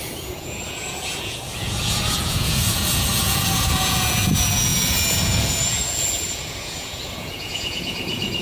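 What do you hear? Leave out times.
Radio-controlled C-130 Hercules model's four electric motors and propellers whining in flight.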